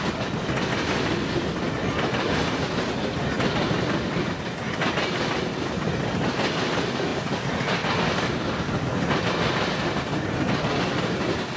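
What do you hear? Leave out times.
Long freight train of open-top cars rolling past at steady speed: the steady rumble of the cars with a rhythmic clickety-clack of wheels passing over rail joints.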